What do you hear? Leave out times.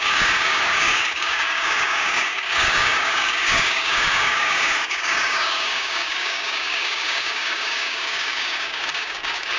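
Hard plastic numbered draw balls being handled.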